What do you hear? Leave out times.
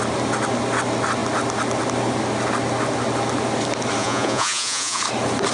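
Mabie Todd Swan 3220 fountain pen's 14-karat gold nib scratching faintly across paper in short strokes, over a steady low hum.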